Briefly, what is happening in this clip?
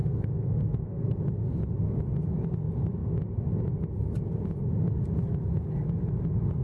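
Steady low rumble of cabin noise inside a Boeing 737-900ER descending on approach with flaps extended: engine and airflow noise from its CFM56-7B turbofans and the passing air.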